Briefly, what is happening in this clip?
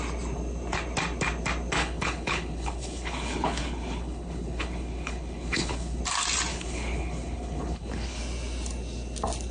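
Heihox hand coffee grinder's steel burrs grinding whole coffee beans on the coarsest setting as the crank is turned.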